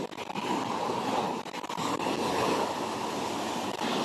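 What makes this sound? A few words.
rushing water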